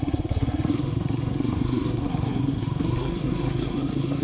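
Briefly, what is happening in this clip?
Dirt bike engine running steadily under load at low speed, carrying two riders through soft sand.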